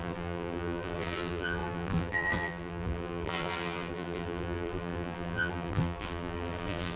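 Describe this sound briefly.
A sub sandwich being assembled by gloved hands at a steel prep counter: scattered clicks, knocks and rustles of utensils, pans and wrapping paper over a steady low hum.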